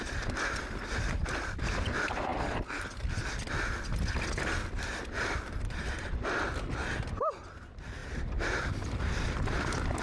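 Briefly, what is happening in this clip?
Mondraker Dune R mountain bike clattering and rattling continuously as it rides fast down a rocky trail, with dense knocks from the wheels and frame over stones and a steady rumble of air over the microphone.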